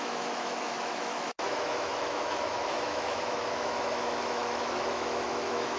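Steady hum and running noise inside a Konan Railway 7000 series (ex-Tokyu 7000) electric train car, with several even tones and no rise or fall in pitch. It cuts out for an instant about a second in.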